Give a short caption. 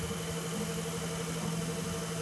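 Tool post grinder with a GMN high-speed spindle running on a lathe, its wheel grinding a W20 holder as the lathe turns it: a steady mechanical hum and whine over an even high hiss.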